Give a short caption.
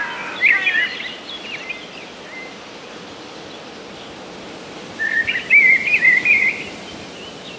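Birdsong.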